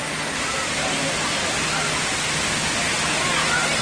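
Many fountain water jets spraying and falling back into a large pool, a steady, even rushing hiss. Faint, distant voices sit underneath it.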